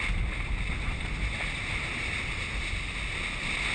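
Steady rush of wind and water around a Dufour 45e sailing yacht under way through waves. A few sharp knocks cut through, the loudest about a quarter of a second in.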